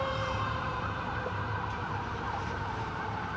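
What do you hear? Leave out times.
Fire engine sirens on an emergency run.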